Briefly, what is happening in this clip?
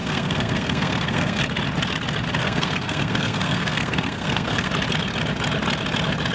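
North American B-25J Mitchell bomber's Wright R-2600 Cyclone radial engines idling steadily on the ground after start-up, running evenly with no change in speed.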